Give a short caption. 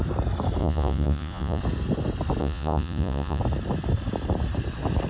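LEGO Technic 42129 Mercedes-Benz Zetros truck's electric motors whining under load, its drivetrain clattering as it crawls slowly up a steep 30-degree ramp. The whine shifts slowly in pitch as the load changes.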